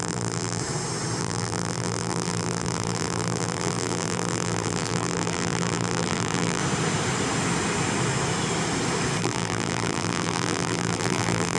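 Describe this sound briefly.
Steady outdoor background noise: a high, even insect drone over a low hum, with no monkey calls.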